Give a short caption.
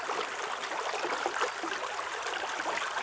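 Shallow stream water running over stones along an ice edge: a steady close-up rush with many small ticks and pops from the bubbling surface.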